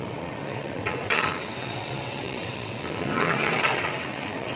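Metal utensils knocking and scraping against large aluminium cooking pots, once sharply about a second in and in a longer clatter past the middle, over a steady background noise.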